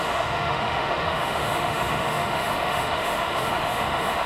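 Radio-controlled scale model fire truck's sound module playing a steady truck diesel engine idle.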